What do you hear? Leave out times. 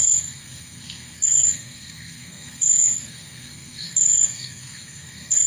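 Nighttime chorus of insects and other night creatures: a steady high drone.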